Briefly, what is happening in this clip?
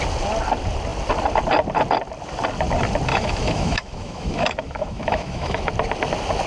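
Wind buffeting the microphone of a camera on a moving sailboat, gusty and uneven with a few brief lulls. Water rushes along the hull, and indistinct crew voices and scattered knocks and clicks come from the deck.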